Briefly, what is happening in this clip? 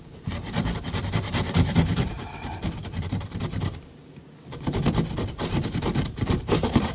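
Flat metal pry bar levering a painted wall panel away from its frame: scattered scrapes, creaks and knocks.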